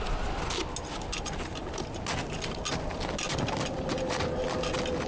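A series of irregular sharp clicks and taps over a low rumbling bed. A faint steady tone comes in about three and a half seconds in.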